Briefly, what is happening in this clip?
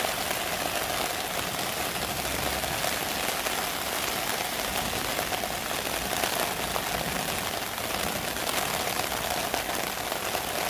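Steady rain pattering on an umbrella and on wet pavement.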